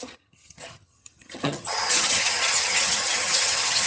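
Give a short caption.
Scattered light clicks and knocks.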